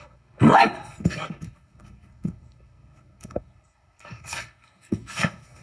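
Eight-week-old golden retriever puppy barking in short, sharp yaps several times, the loudest about half a second in and a few more near the end.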